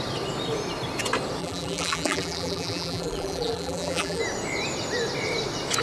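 Hand tools clicking and clattering on a workbench mat while speaker wire is handled and cut: a few sharp clicks, the loudest pair about one and a half seconds in. Faint chirping runs underneath.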